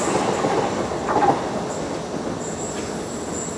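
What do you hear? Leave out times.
Southeastern Class 375 Electrostar electric multiple unit passing at speed.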